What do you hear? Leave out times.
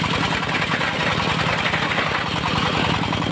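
Diesel-driven circular sawmill running steadily while its large disc blade rips a small teak log into battens. The cutting noise rides over the engine.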